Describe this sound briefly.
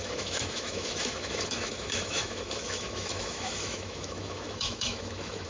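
Chicken curry simmering in an Instant Pot's stainless steel inner pot on sauté mode while a spoon stirs through it, with small scrapes and clicks against the pot.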